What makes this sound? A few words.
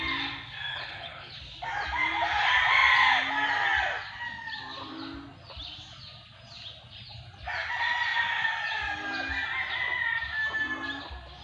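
rooster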